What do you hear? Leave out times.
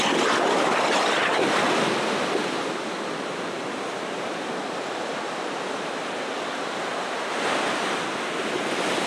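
Ocean surf: waves breaking and washing in a continuous rush.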